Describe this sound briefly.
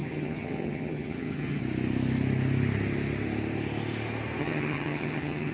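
Motor vehicle traffic running steadily.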